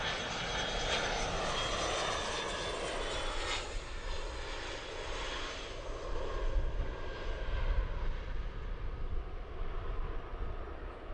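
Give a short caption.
IAI Gulfstream G150 business jet landing, its twin turbofan engines giving a loud whine with several high steady tones over a rushing hiss.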